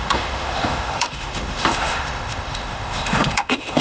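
Small plastic clicks and knocks from a speaker's white wiring connector being worked loose by pressing its locking tab. There are three single clicks spread over the first two seconds and a quick cluster of three near the end.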